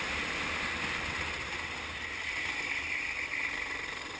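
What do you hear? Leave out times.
Four-stroke kart engine running at speed under the driver.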